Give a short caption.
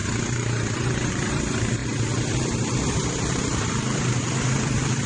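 Quad bike (ATV) engines running steadily at a low, even hum while the bikes ride through mud.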